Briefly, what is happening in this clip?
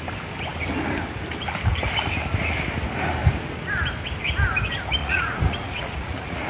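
Outdoor pond-side ambience.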